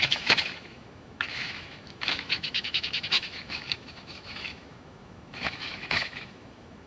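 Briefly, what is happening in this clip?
A glue brush scratching and dabbing paste onto a sheet of paper in several short bursts of quick strokes, with brief pauses between them.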